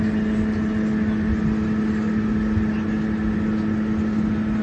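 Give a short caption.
Snowy city street ambience: a steady mechanical hum over a low, uneven rumble of street noise.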